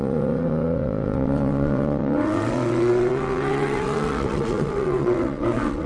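A 2003 Corvette C5 Z06's LS6 V8 accelerating. Its pitch rises steadily for about four seconds, then falls back with a brief dip and runs on.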